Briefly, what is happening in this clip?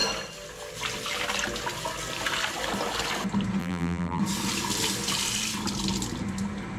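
Kitchen tap running and splashing into a stainless steel sink as dishes are rinsed under it, with a few sharp knocks.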